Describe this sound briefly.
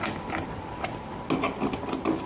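Scattered metallic clicks and taps of a bolt-on cover bracket and its bolts being fitted by hand.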